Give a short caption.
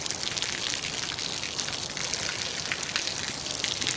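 Water pouring down and splashing on wet pavement: a steady hiss full of scattered drip and splatter ticks.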